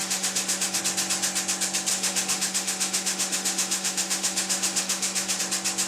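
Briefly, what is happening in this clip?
Power unit of a 50-ton hydraulic press running steadily as the ram slowly presses down under load. It is an even hum with a hissing whine on top and a fast, regular pulsing throughout.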